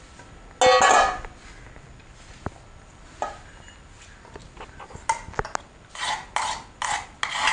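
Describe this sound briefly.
Steel kitchen vessels clattering.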